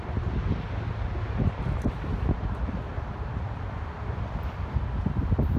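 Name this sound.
wind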